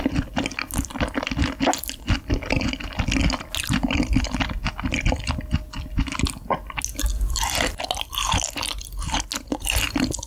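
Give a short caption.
Close-miked chewing of raw beef spinal cord: wet, squishy mouth sounds with many small clicks, from meat soft like pudding and chewy like jelly.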